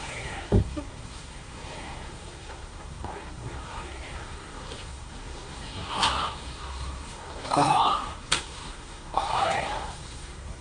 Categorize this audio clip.
Sound effects > Human sounds and actions